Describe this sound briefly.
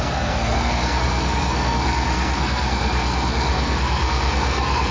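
New Holland 5620 tractor's diesel engine working under load, its low rumble surging and easing unevenly.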